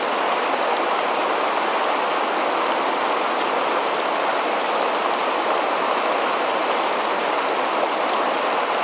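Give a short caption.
River water pouring over a weir and churning into a foaming standing wave: a loud, steady rush that does not change.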